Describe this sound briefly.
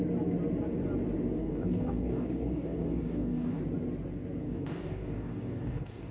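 Blank rifle shots in a staged battle.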